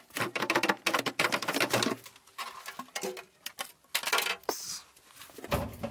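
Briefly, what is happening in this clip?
Fridge glass shelves and plastic drawers being handled and lifted out, clinking, rattling and knocking against the fridge's plastic liner in three bouts of handling.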